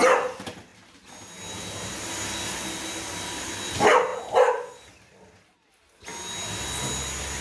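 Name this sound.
vacuum cleaner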